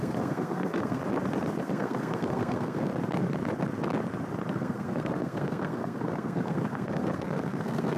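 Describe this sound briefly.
Wind buffeting the microphone of a camera riding along on a moving bicycle, a steady rushing with frequent small knocks and rattles.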